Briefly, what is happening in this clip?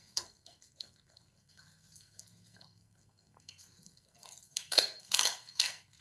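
German Shepherd puppy eating raw meat out of a metal pan: wet chewing and licking with irregular sharp clicks and knocks of teeth and tongue against the pan.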